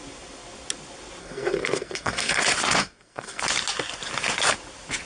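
Clear plastic wrapping on a retail pack of firework rockets crinkling as the pack is handled, in two spells of a second or so with a short pause between and a brief last rustle near the end.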